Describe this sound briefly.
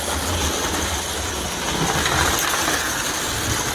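Tinplate model steam locomotive ME70/12920 running on tinplate track: a steady mechanical whir of its motor and gearing with the rattle of wheels on the rails.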